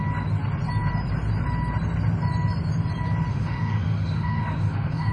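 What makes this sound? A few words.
reversing alarm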